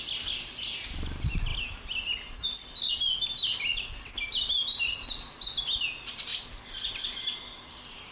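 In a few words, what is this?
songbird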